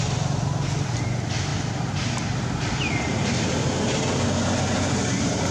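Outdoor background: a steady low rumble, with a high hiss that comes and goes in stretches of about half a second to a second, and one short falling squeak about three seconds in.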